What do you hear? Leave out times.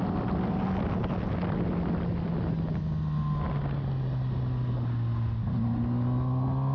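Suzuki GSX-R1000 inline-four engine running under load on a twisty road, its note rising and falling several times as the throttle is rolled on and off through the bends. Wind rushes over the microphone throughout.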